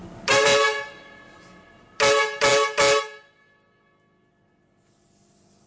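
Circuit twin-trumpet electric air horn sounding on low air pressure, about 50–60 PSI from a compressor: one blast about half a second in, then three short toots in quick succession.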